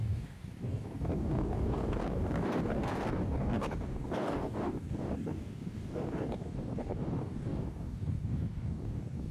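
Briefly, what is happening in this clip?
Wind gusting across a phone's microphone in loud, uneven rushes, with ocean surf breaking on the beach underneath.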